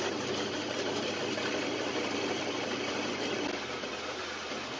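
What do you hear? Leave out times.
A few light clicks and knocks of metal tools being handled.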